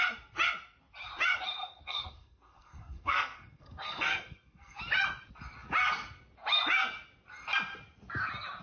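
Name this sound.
dog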